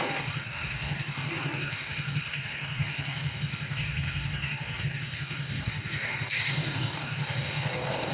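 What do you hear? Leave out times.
An engine running steadily at idle.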